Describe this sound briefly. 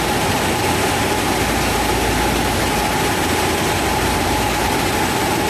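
KS-FE55S twin-head HDPE blown film extrusion line running, with its film take-up rollers and winders: a steady, unchanging machine noise with a faint whine through it.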